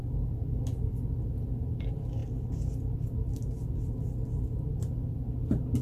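Steady low electrical-type hum, with scattered faint clicks and light taps of small objects being handled, the sharpest near the end.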